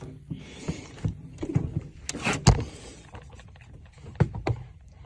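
Irregular knocks, taps and rustling from a phone being handled and swung around against clothing, with one louder knock about two and a half seconds in.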